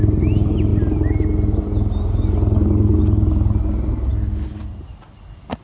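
An engine running close by, loud and low, swelling at the start and fading out about four and a half seconds in, with a few bird chirps early on and a short click near the end.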